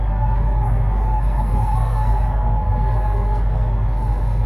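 Chinese high-speed bullet train running at speed, heard inside the passenger carriage: a steady low rumble and rush of noise with a faint steady high tone over it.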